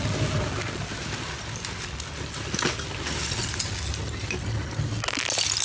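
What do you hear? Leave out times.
Brittle roasted multani mitti (fuller's earth clay) shards dropped by the handful onto a heap of shards, clattering and clinking.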